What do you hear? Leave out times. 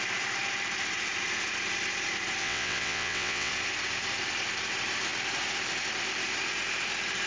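Lenar FS 254 II compact tractor's diesel engine running steadily.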